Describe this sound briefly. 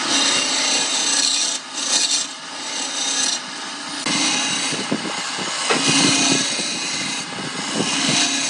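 A tool scraping and rasping against wood in uneven strokes, with short breaks between them.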